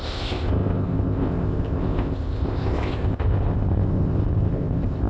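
Wind buffeting the microphone on an open boat at sea, over water washing along the hull, with two brief higher hisses about half a second and about two and a half seconds in.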